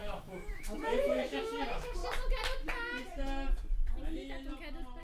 Saint-Léon-sur-Vézère, France - Les oeufs de St Leon
zoom h4 + couple ORTF superlux
16 April 2017